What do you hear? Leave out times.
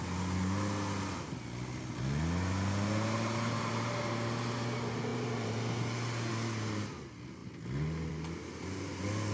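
Diesel engine of a JCB backhoe loader working.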